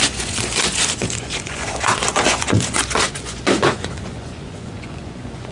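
Crinkling and rustling of card packaging being handled and opened, with scattered sharp clicks and taps; it dies down about four seconds in.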